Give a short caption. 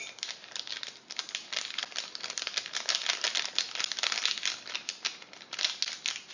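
Paper powder sachet crinkling as it is squeezed and shaken to tip powder into a glass mug of water.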